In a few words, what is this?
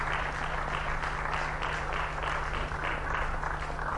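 applause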